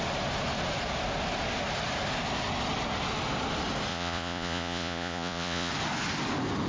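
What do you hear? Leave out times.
A Rafale fighter's twin M88 jet engines running at full power on a carrier's steam catapult.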